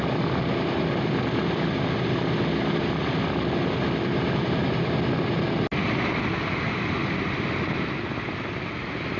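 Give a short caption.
The four Wright R-1820 Cyclone radial engines of a B-17G Flying Fortress run steadily as the bomber taxis.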